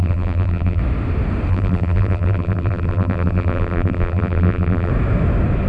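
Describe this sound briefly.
Steady low rumble of a car driving along a road.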